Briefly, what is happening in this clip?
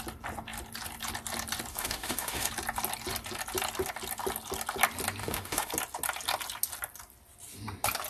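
Chicken broth pouring from a carton into a foil pan of chicken pieces: a faint, steady trickle and splash.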